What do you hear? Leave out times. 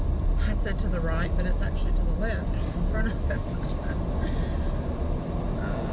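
A car driving along at low speed: a steady, low engine and road rumble.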